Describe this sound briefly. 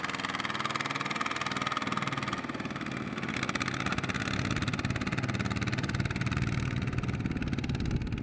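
Single-cylinder diesel engine of a Kubota ZT155 walking tractor running under heavy load as it hauls a trailer of rice sacks through deep mud, its note rising and falling as it labours.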